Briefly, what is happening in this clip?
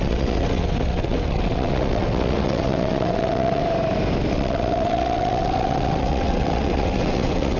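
Go-kart engine running loud under the onboard camera, its pitch rising and falling repeatedly as the throttle comes on and off through the corners.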